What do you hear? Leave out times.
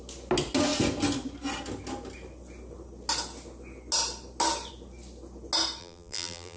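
Stainless steel mixing bowls and kitchen utensils knocking and clinking on a kitchen counter as chopped vegetables are handled. The knocks come singly at irregular times.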